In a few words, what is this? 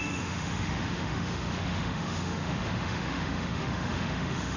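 construction machinery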